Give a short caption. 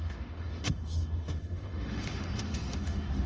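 Steel digging bar striking hard, rocky dirt in a hole.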